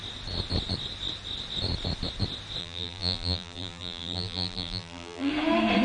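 Crickets chirping in a regular pulsed high trill, the night ambience over the lit inn. Near the end the crickets stop and voices with laughter come in.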